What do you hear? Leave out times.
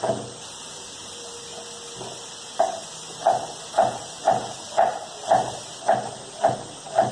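Kitchen knife chopping potato on a wooden cutting board.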